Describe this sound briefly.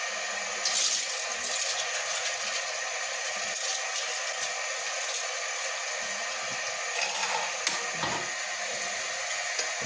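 Kitchen tap running steadily into a sink while dishes are washed, a bit noisy.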